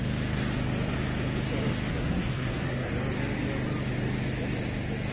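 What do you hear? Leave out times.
A fire engine's engine running steadily at the roadside, a constant low hum under a wash of hiss, with faint voices in the background.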